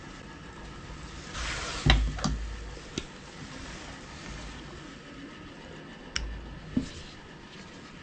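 Handling noise from working an electrical cable and a wire stripper on a stone countertop: a brief rustle about one and a half seconds in that ends in a sharp knock, then a few scattered clicks and taps.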